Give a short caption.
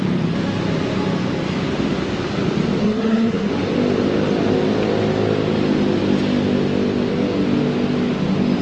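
Road traffic: motor vehicle engines running over a steady hiss of traffic.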